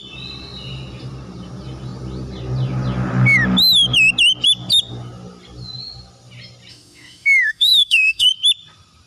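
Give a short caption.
Oriental magpie-robin singing loud, clear whistled phrases.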